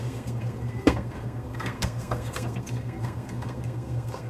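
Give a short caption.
Small clicks and taps of metal and plastic parts being handled in a VCR's tape transport mechanism.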